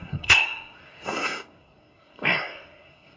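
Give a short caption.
A wooden field gate and its metal latch being handled as a walker passes through.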